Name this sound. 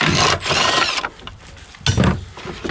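car battery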